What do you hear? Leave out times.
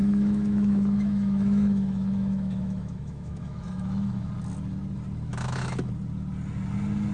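Jeep Wrangler Rubicon's engine revving up and down as it climbs a steep, bumpy off-road slope.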